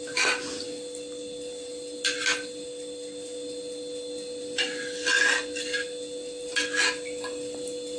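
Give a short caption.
Metal spoon clinking against a terracotta bowl and a metal baking tray as sauce is stirred and spooned over the food.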